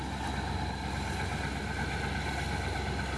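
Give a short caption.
Kometa hydrofoil's diesel engines running with a steady low drone.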